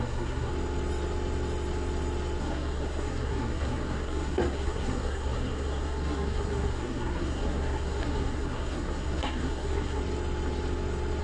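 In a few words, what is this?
machine hum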